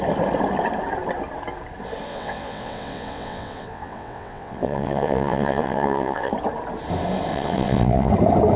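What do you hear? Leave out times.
Scuba diver breathing through a regulator underwater: three exhalations, each a rush of bubbles, the last one long.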